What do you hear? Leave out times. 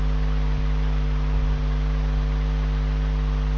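A steady electrical hum with a low buzzing note and its overtones over a faint hiss, holding unchanged throughout.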